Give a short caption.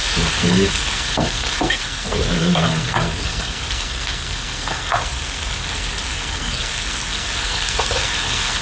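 Sliced onions and carrots sizzling in hot oil in a nonstick frying pan, stirred with a spatula. Scattered scrapes and knocks of the spatula against the pan sound over the steady sizzle.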